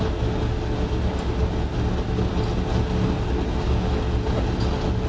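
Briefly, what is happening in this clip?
Ship's machinery running with a steady drone: a constant low hum with one held mid-pitched tone above it.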